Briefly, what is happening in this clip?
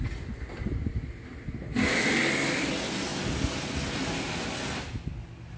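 Cordless drill boring through car-body sheet steel to drill out spot welds.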